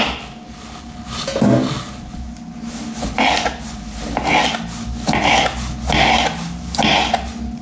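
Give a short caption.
Small knife slicing and dicing pickled gherkins on a cutting board, the blade tapping the board in quick, irregular strokes.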